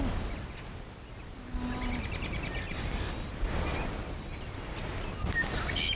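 Outdoor ambience with small birds chirping, including a quick trill about two seconds in and a brief low steady call at the same moment. A sharp tap comes near the end, followed by a few louder chirps.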